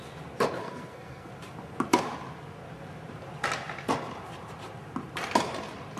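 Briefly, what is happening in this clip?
Tennis ball being hit by rackets and bouncing on the court.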